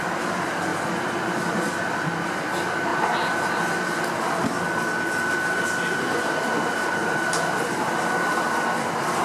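Running noise inside a B80D Stadtbahn light-rail car travelling at speed: a steady rolling rumble and hiss, with a steady high whine over it.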